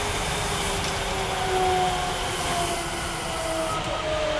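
Osaka Municipal Subway 66 series train's Mitsubishi GTO inverter, built to a Hitachi design, whining over steady rail running noise. Its tones fall slowly in pitch as the train slows under braking.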